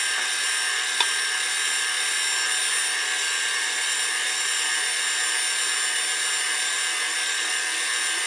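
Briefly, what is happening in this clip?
KitchenAid stand mixer running steadily, its motor whining as the dough hook kneads sticky bread dough.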